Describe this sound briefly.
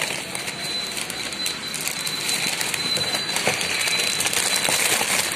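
Clear plastic wrapping crinkling and rustling with many small crackles as it is handled and pulled off a subwoofer driver.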